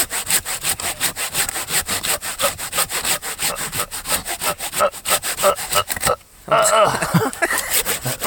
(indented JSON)
{
  "title": "cutting wood - harvesting the 'decapitated face' during the KODAMA residency",
  "date": "2009-10-20 12:34:00",
  "description": "we found a beautiful formation of wood here on a stump, and proceeded to 'extract' it by sawing it off - Recording made during KODAMA residency at La Pommerie Sept 2009",
  "latitude": "45.68",
  "longitude": "2.13",
  "altitude": "841",
  "timezone": "Europe/Berlin"
}